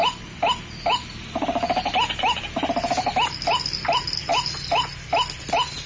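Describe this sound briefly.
White-breasted waterhen calls played from a bird-trapping lure caller.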